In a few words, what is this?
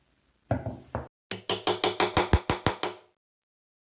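hammer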